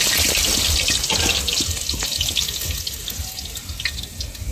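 Oil sizzling and crackling in a cooking pan as chillies fry in a tempering (tadka), with fine spattering pops. It fades steadily toward the end.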